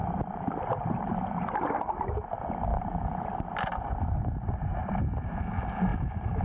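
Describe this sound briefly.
Underwater sound picked up by a camera below the surface: a steady low rumble and water noise.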